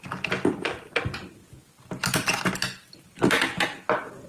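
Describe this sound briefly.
Irregular small clicks, taps and scrapes of a screwdriver and wires being handled against plastic electrical fittings as a wire is fastened into a terminal.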